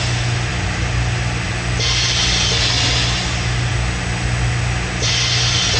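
Milling post lift's mill and rotary valve running during an automatic discharge, a steady motor hum with a high hiss that cuts in abruptly for stretches of a few seconds, about two seconds in and again near six. The machine is metering the discharge slowly at the tail end of a set batch weight.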